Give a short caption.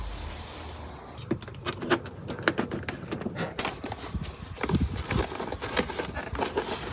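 Scattered small clicks, taps and rustles of hands handling a thin cable and small tools while fixing wiring along a car's door pillar and sill.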